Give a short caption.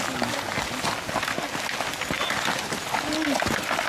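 Many irregular footsteps scuffing and crunching on a loose, dry dirt and gravel slope as a group walks downhill, with scattered voices.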